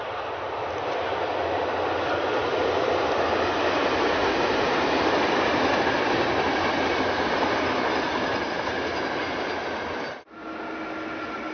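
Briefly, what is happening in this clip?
An electric-hauled passenger train runs across a concrete viaduct.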